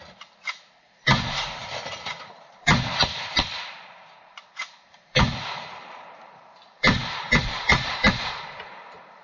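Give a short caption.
Gunshots, about ten in all, each trailing off in an echo.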